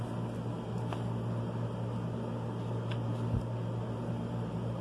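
A steady low machine hum, like a fan or motor running, with a couple of faint ticks.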